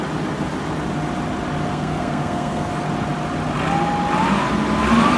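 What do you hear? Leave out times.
Kalmar DC13-600 heavy forklift's diesel engine running at idle.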